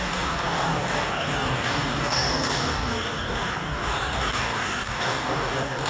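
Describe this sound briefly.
Celluloid-plastic table tennis ball clicking off bats and the table during rallies, with a break between points.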